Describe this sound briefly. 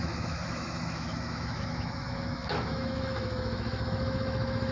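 Volvo long-reach excavator on amphibious pontoon tracks working. Its diesel engine runs steadily under a hydraulic whine that rises and falls as the boom and bucket move. Three sharp knocks come through the run.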